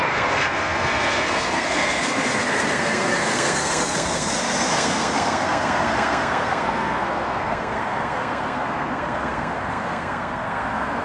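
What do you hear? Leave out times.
Jet airliner engines on landing approach, Airbus A320-family twinjets passing low.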